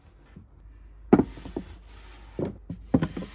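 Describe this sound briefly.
Paperback manga volumes being slid and knocked into place by hand on an IKEA Billy bookcase shelf: a string of sharp taps and knocks with short scraping slides between them, over a faint low hum.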